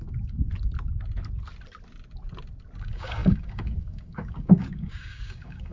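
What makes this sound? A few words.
boat hull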